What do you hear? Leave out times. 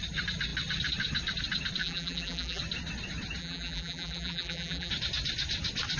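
Frogs calling.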